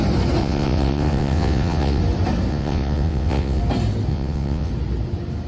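JR Freight EH200 twin-section electric locomotive rolling slowly past close by: a low rumble with scattered sharp clicks from the wheels on the track, fading near the end as it moves away.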